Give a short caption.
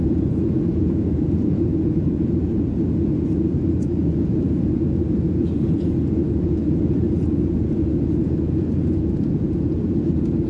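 Steady low cabin roar inside a Boeing 737-800 in flight: engine and airflow noise heard through the fuselage, even and unchanging.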